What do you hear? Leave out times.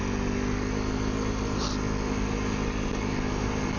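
Can-Am Outlander ATV engine running steadily while riding.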